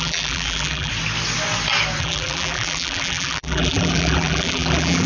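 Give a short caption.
Donuts deep-frying in hot oil in an iron kadai, a steady sizzle.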